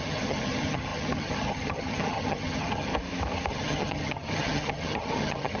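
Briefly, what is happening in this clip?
Loud steady hum of a running electric motor under a rushing air noise, with light clicks and knocks as items are handled on the counter.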